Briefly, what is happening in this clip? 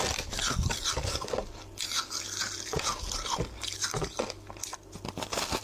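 Close-miked biting and crunching of soft, powdery ice blocks layered with matcha powder, one crisp crunch after another with chewing in between.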